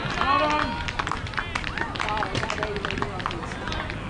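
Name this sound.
shouting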